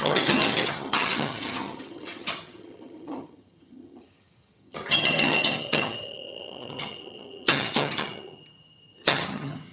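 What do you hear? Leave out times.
1976 Gottlieb Surf Champ electromechanical pinball machine in play: chimes ringing as points score, over rapid mechanical clicking of score reels, relays, flippers and bumpers. The sound comes in several bursts with brief lulls between them.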